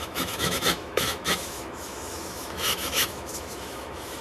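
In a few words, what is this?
file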